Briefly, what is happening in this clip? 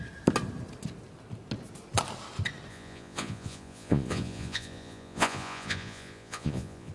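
Badminton rally: a string of sharp, irregular hits of rackets on the shuttlecock, with players' footwork on the court, in a large hall.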